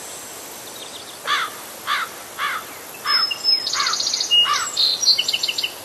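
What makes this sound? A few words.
bird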